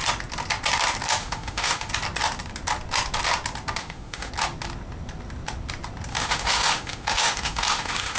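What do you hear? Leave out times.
Type C DIY 3x3 speedcube being turned fast by hand: rapid clicking and clacking of plastic layers turning, in quick flurries separated by short pauses.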